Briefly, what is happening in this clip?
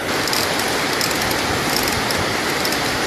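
River water rushing steadily.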